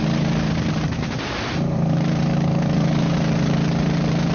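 16 hp Briggs & Stratton Vanguard V-twin engine running steadily on a test stand. About one and a half seconds in, its speed dips briefly with a short rush of noise, then it settles back to a steady run.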